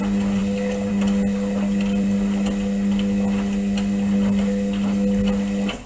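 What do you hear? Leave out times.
Indesit front-loading washing machine tumbling a load of wet towels.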